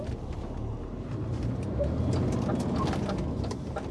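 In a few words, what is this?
truck engine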